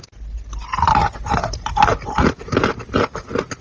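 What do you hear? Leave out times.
Close-miked eating sounds: a woman biting into and chewing chocolate-coated bars, with crackling bites through the chocolate coating and wet mouth chewing. The sounds come in bursts with brief pauses.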